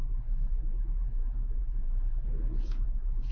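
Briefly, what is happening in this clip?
Steady low hum of a powered-up Voyager XP CNC stone saw.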